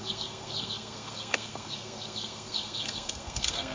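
A small bird chirping in a quick series of short high calls, about three a second. A single sharp click comes about one and a half seconds in, and a few low knocks near the end.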